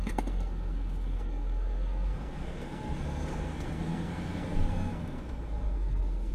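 Ford F-450 truck engine heard from inside the cab, running steadily, then pulling away with a change in engine note about two seconds in. A short loud thump comes about four and a half seconds in.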